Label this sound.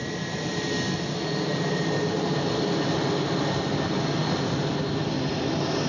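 jet engine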